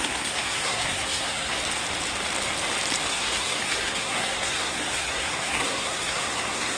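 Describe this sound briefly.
Steady rain falling on wet ground: an even hiss with scattered taps of single drops.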